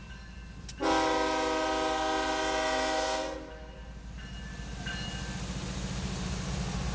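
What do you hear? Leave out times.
Diesel locomotive horn.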